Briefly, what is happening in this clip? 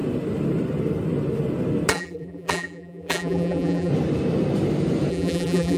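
Hand hammer striking red-hot laminated 1084/15N20 steel on a steel anvil, forging a blade.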